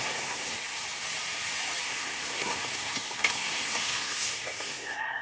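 Hot oil in a karahi hissing and sizzling as water and washed red lentils are poured in, a steady hiss that slowly dies down, with a few small clicks, and cuts off just before the end.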